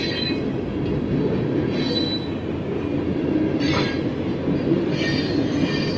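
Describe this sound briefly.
Freight train cars rolling steadily past at a grade crossing, a continuous rumble of wheels on rail. Short high-pitched wheel squeals come and go several times.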